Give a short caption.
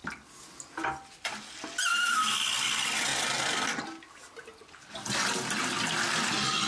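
Water rushing and splashing in a toilet tank in several irregular bursts, with short knocks and clicks of handling between them.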